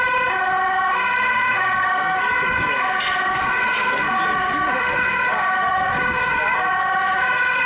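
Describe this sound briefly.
Several Dutch emergency-vehicle two-tone sirens sounding at once, each switching back and forth between a high and a low note, out of step with one another. They mark vehicles driving under priority 1, with lights and sirens.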